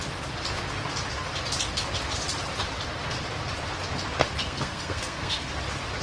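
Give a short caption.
Steady rain, with many separate drops heard as sharp ticks over an even hiss.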